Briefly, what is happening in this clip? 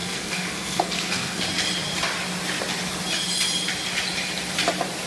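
Automatic filling and capping machine running: a steady machine hum under constant clatter, with irregular sharp metallic clicks and knocks from its mechanism and the containers moving through it.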